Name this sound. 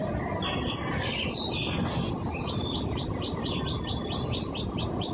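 bird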